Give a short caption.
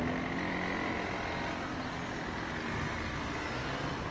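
Street traffic with cars driving past.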